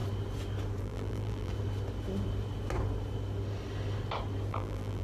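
A few sharp knocks of kitchen utensils on a granite countertop while dough is cut into pieces: one clear knock about two and a half seconds in and two lighter taps a second or so later, over a low steady hum.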